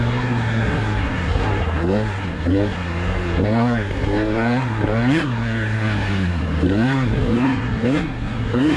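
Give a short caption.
A KTM 150 XC-W's single-cylinder two-stroke engine being ridden on a dirt trail, revving up and dropping back over and over as the throttle is opened and closed.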